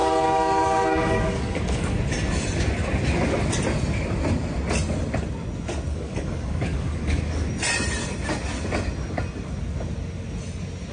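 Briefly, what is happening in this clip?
Finger Lakes Railway freight locomotive's air horn blowing long, long, short, long, the grade-crossing signal, over the rumble and wheel clatter of covered hopper cars rolling past.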